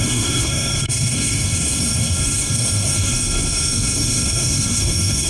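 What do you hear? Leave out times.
Ultrasonic transducer system running in a water tank: a steady electrical hum and hiss with several faint high whining tones held throughout.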